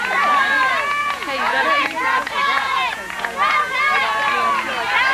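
A crowd of children shouting and calling out at once: many high-pitched voices overlapping without a break, no single voice standing out.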